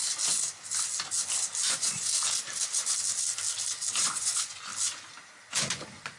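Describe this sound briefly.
Plastic cover strips being pressed and snapped onto slotted plastic cable trunking: many irregular sharp clicks and snaps.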